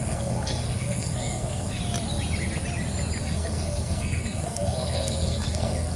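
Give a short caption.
Birds chirping and calling over a steady low outdoor hum.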